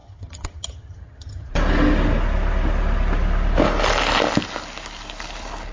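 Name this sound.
tyre crushing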